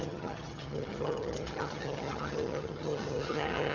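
Narrow-gauge passenger car rolling slowly on the rails: a steady rumble with uneven clacking of the wheels over the track, under indistinct passenger chatter.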